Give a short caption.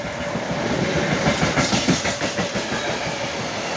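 Freight train of tank wagons hauled by a Siemens Vectron electric locomotive (class 1293) passing through.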